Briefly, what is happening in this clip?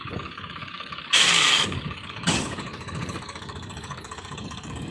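Swaraj tractor's diesel engine running as it pulls a trolley through a soft, muddy paddy field.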